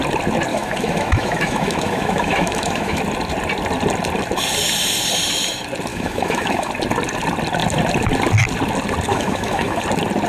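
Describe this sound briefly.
Underwater scuba breathing through a regulator.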